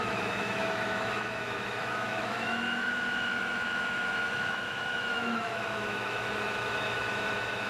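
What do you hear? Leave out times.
Engine and PTO-driven hydraulic system of a Dodge 5500 bucket truck running while its ETI aerial boom is worked, giving a steady mechanical whine. The pitch shifts up and down a few times as boom functions are engaged and released.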